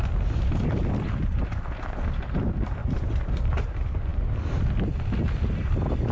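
Wind buffeting the microphone and tyres rumbling over a dirt trail as a Pivot Shuttle LT electric mountain bike descends, with frequent sharp knocks and rattles from the bike jolting over roots and rocks.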